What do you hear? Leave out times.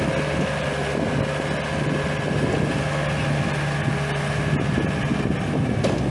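Bobcat 863 skid steer's Deutz four-cylinder diesel engine running steadily.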